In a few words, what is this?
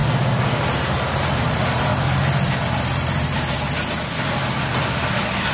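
freight train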